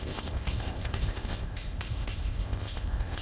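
Chalk writing on a blackboard: a run of faint, irregular taps and scratches as letters are chalked up.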